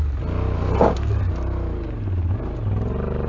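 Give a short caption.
Motorcycle engine revving up and down over and over as it is ridden up a steep, rocky climb.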